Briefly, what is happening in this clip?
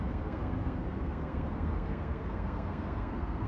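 Penny board wheels rolling over asphalt.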